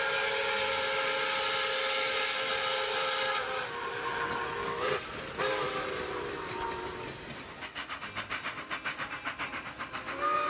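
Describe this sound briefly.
Steam locomotive whistle sounding a series of blasts, some long and some short, with several notes at once. Between the blasts there is the fast, even rhythm and hiss of the running engine.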